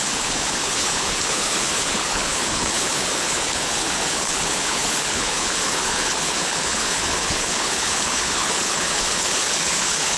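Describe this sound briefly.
Steady rushing of a flowing river, with a few faint ticks over it.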